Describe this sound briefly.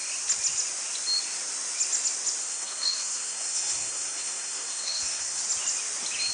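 Forest insects.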